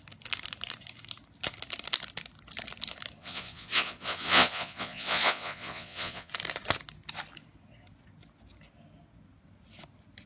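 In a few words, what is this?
booster pack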